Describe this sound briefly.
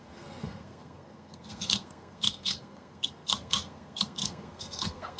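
Deba knife cutting along a cutlassfish's dorsal fin on a wooden chopping board, the blade crunching through the small bones attached to the fin in an irregular run of short clicks.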